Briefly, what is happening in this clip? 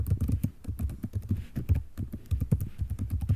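Typing on a computer keyboard.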